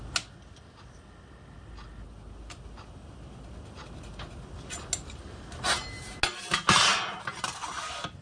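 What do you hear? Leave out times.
Steel marking-out tools (marking gauge, square, rule) clinking and sliding against a brass sheet, with pencil rubbing as lines are marked out. Quiet scraping throughout.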